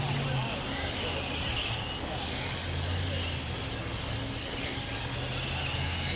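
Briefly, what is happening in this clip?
Small electric RC touring cars (M-chassis, 21.5-turn brushless motors) racing: a high motor and gear whine that comes and goes as cars pass, over a steady low hum.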